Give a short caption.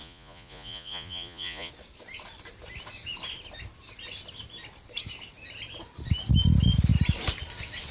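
Short, high peeping and chirping calls of small birds, repeated throughout.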